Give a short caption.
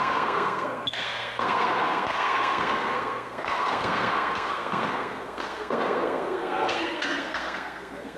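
One-wall handball rally: repeated sharp smacks of the rubber ball off players' hands, the wall and the wooden gym floor, heard in a large echoing hall with a few brief high squeaks among them.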